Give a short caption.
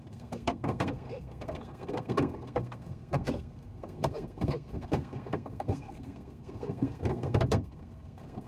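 Sterling shower wall panels knocking, scraping and squeaking as they are handled and pressed into place.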